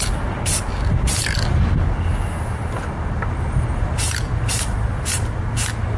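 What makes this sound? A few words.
spray can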